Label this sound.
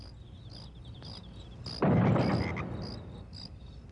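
crickets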